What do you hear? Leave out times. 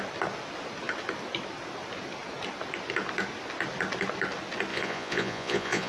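A fork beating eggs in a bowl: fast runs of light clicks and taps as the tines strike the bowl.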